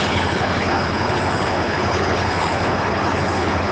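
CSX diesel locomotive approaching slowly, its engine a steady low rumble. Faint high chirps repeat roughly once a second over it.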